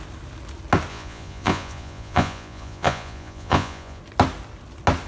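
A blade chopping into wood: nine sharp, evenly spaced strokes, about three every two seconds.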